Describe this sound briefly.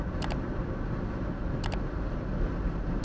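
Semi truck's engine and road noise heard from inside the cab while cruising on the highway, a steady drone.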